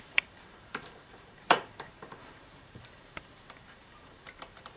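Scattered light clicks and knocks of handling, with two sharper knocks about half a second and just under one and a half seconds in; no engine is running. The sound cuts off suddenly near the end.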